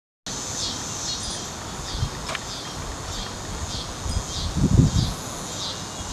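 Outdoor ambience that cuts in after a moment of silence: short high chirps repeating about twice a second from small wild creatures, over a faint hiss. A low rumble swells briefly about four and a half seconds in.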